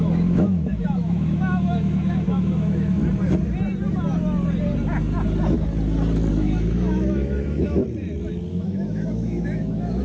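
Sport-bike engine idling steadily close by, its note dropping and fading near the end, under crowd chatter.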